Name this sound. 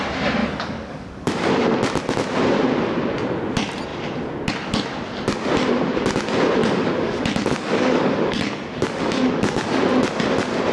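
firework cake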